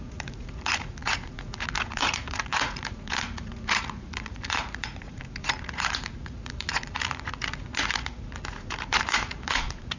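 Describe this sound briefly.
Plastic Rubik's Cube being twisted quickly by hand to scramble it.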